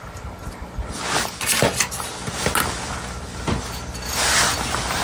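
Domestic cat eating dry kibble from a bowl: faint crunching with a few scattered clicks.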